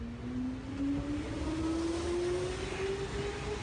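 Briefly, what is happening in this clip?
Wakayama Electric Railway 'Umeboshi Densha' electric train pulling away from a station: a whine rises steadily in pitch as it accelerates, over a rumble with a few sharp clicks of the wheels on the rail joints.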